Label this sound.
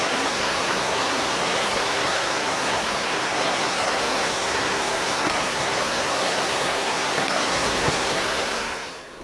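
river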